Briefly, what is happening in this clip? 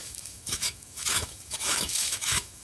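A hand digging tool chopping and scraping into dry, hard soil.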